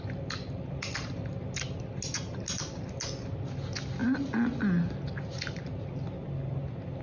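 A person chewing food close to the microphone, with sharp wet mouth clicks and smacks. A short closed-mouth hum comes about halfway through.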